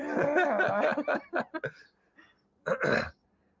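People laughing for about two seconds, then after a short pause a single brief cough-like burst about three seconds in.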